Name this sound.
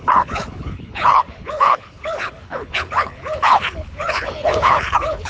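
dog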